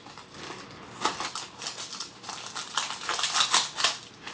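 Plastic blind-bag wrapper of a Disney Doorables Mini Peek pack being torn open and crinkled by hand: a rapid, irregular run of crackles and rustles that gets busier after about a second.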